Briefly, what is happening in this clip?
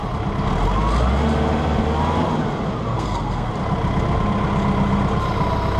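Compact tractor engine running steadily under a constant whine, while the front loader works the hay grapple.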